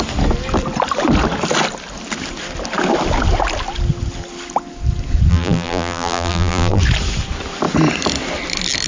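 Spinning reel and rod being worked while playing a fish from a kayak: irregular clicks and knocks of the reel and handling, with low wind rumble on the microphone and water moving against the hull.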